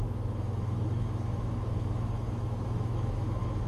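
A steady low hum with a faint even hiss underneath, unchanging throughout. It is the background noise of the recording setup.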